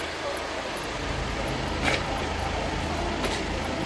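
A vehicle engine idling nearby with a low steady hum that grows louder about a second in, with two short clicks.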